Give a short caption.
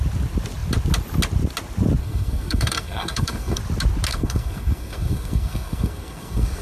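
Wind buffeting the microphone in gusts, with chop slapping against a small boat's hull.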